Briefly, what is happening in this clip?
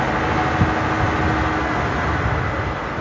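Fire hose spraying a high-pressure water jet.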